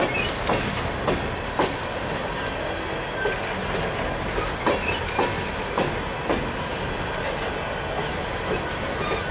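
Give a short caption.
Empty coal hopper cars rolling slowly past on jointed track: a steady rumble with frequent clicks and clanks from the wheels and couplers, and a thin steady squeal.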